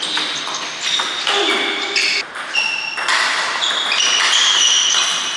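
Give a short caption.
Table tennis ball clicking rapidly off bats and table in rallies, each hit with a short ringing ping and echo in a large hall. Two brief lulls between points.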